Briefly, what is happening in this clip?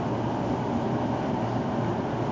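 Inside a Keihin-Tōhoku Line commuter train car running on the rails: a steady rumble broken by sharp clacks of the wheels over rail joints.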